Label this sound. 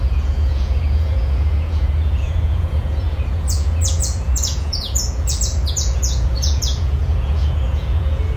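bird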